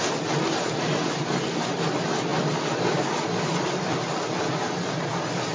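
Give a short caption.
Automatic car wash running: a steady rush of spray and machinery.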